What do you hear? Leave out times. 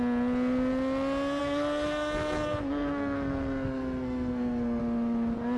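Motorcycle engine at high revs, carried hard through a run of corners: its note rises and falls smoothly as the rider drives out of and backs off for each bend, with a few sudden drops in pitch, over steady wind rush on an onboard camera.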